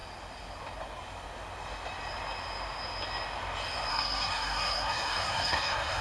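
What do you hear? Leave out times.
Two coupled HŽ 7121 series diesel multiple units passing.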